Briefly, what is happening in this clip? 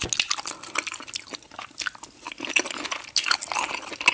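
Wet slurping and chewing of fettuccine in creamy white sauce: a continuous, loud run of sticky, smacking mouth sounds with no pause.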